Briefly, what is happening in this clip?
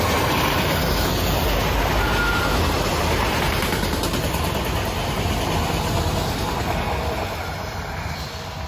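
Norfolk Southern freight train cars rolling past close by, a steady rumble of steel wheels on the rails.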